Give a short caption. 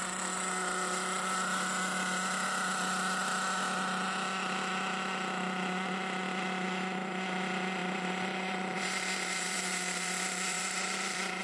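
HPI Trophy Truggy 4.6's small nitro glow engine running steadily on a stand with the wheels off the ground, a loud, high buzzing drone, as the new engine is run in.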